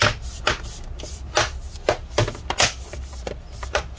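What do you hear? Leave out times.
An HP 17t-cn000 laptop's bottom cover clicking into place as it is pressed down along its edge: about eight short, sharp snaps of its clips, one after another at irregular intervals.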